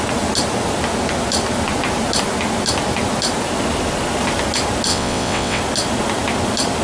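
Soft, irregular clicks at near-silent level while a media-centre menu is stepped through by remote: about ten sharper clicks spaced roughly half a second to a second apart, with fainter ticks between them.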